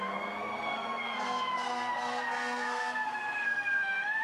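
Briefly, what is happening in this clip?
Steady rush of road traffic.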